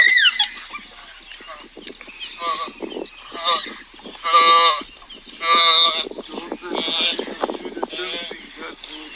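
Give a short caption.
A prey animal bleating in distress over and over, each call wavering in pitch, as African wild dogs feed on it.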